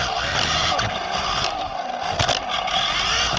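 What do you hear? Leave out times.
Onboard sound of a Team Associated B5M 1/10 2WD electric buggy racing on dirt: the Nosram Comet HD brushless motor and drivetrain whine rises and falls with the throttle. Underneath runs a steady hiss of tyres and grit on the chassis, broken by frequent sharp knocks as the car hits bumps.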